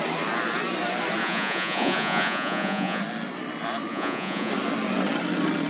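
Several grasstrack race motorcycles with standard bebek (underbone) engines revving and accelerating hard over dirt, their overlapping engine notes rising and falling as they pass.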